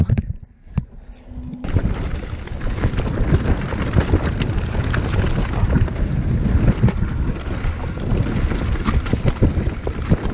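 Wind rushing over the camera microphone together with the rattling and thumping of a mountain bike riding fast over a rough dirt trail. It comes in abruptly about one and a half seconds in, after a short quieter stretch.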